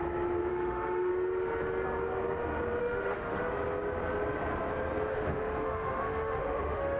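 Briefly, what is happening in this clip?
Seibu 9000-series electric train heard from on board, its VVVF inverter and traction motors whining in several tones that rise steadily in pitch as it accelerates.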